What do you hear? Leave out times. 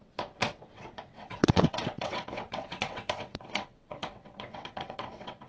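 Metal clicks and scrapes of a steel crimp die being fitted back into the head of a shotgun-shell reloading press. A few single clicks come first.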